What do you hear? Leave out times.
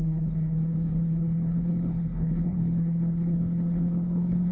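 Fiat Punto rally car's engine running hard under full throttle, heard from inside the stripped cockpit.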